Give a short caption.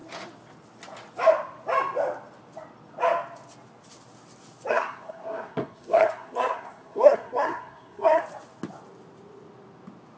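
Dogs barking repeatedly in short runs of two to four barks.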